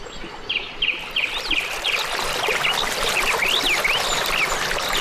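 Birds chirping, many quick high calls one after another, over the steady rush of flowing river water.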